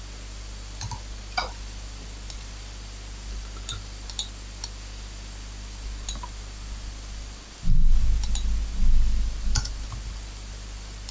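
Scattered clicks of a computer keyboard and mouse as code is typed, selected and pasted. A loud low rumble starts suddenly about seven and a half seconds in and lasts about two seconds.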